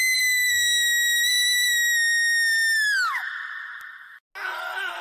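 A woman's long, high-pitched scream, held for about three seconds before it drops off sharply in pitch. A shorter cry follows about a second later.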